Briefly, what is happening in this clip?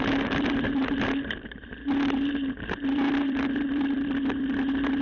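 Riding noise from a camera mounted on a mountain bike on a rough dirt road: steady wind and rattle on the microphone, with occasional knocks from bumps.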